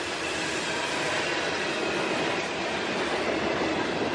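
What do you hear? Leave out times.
Freight train of covered hopper cars rolling past close by: a steady rumble and clatter of steel wheels on the rails.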